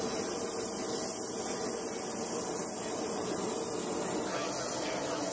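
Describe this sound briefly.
Steady, even hiss of running machinery.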